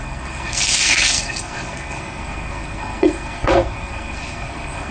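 Water splashing briefly as it is poured from a small tin can over a snake on a concrete floor, followed a couple of seconds later by two sharp knocks about half a second apart, the second one louder.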